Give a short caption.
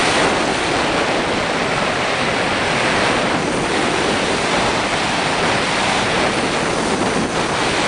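Steady, loud rush of wind on the microphone of an action camera riding on an unpowered slope glider in flight, swelling and easing a little with the airflow.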